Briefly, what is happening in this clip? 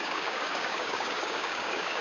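Shallow river water running steadily over a stony bed, an even rushing sound that stays at one level throughout.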